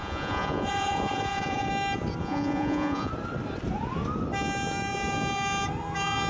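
Vehicle horns honking in long blasts, with a siren giving short rising whoops again and again, over a background of crowd and lot noise.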